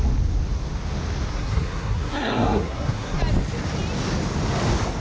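Ocean surf crashing and washing over rocks close by, with wind rumbling on the microphone.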